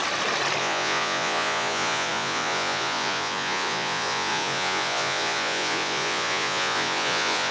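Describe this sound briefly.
Shallow stream flowing over smooth bedrock around wading feet: a steady rush of running water, with a few brief ticks now and then.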